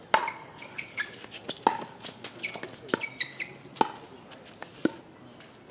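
Pickleball rally: paddles hitting the hollow plastic ball, a sharp pock about once a second.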